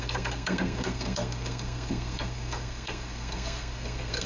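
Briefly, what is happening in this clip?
Irregular small clicks and taps from hands and a wire clip working the knobs and swung-out control panel of a 1973 RCA XL-100 colour television, in a few bunches, over a steady low hum.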